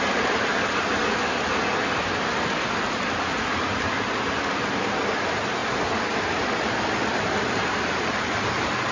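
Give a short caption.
Lionel O-gauge model trains running on metal three-rail track: a steady rolling rumble that swells a little at times.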